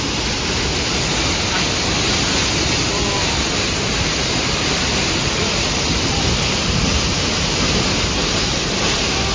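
Trümmelbach Falls, a glacier-fed waterfall, rushing through its rock gorge as a loud, steady wash of churning white water.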